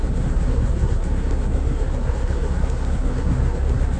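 Motor yacht's inboard engine running steadily at low speed while the boat moves slowly through the harbour, a deep, even hum.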